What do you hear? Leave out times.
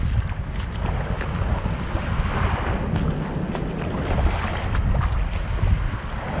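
Small waves washing up on a sandy beach, the wash swelling a couple of times, with wind buffeting the microphone.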